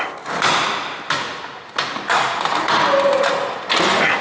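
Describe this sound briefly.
Long 26-gauge galvanized steel ceiling sheet knocking and scraping as it is forced up into the J-channel overhead, a series of sharp metallic knocks that echo in the room.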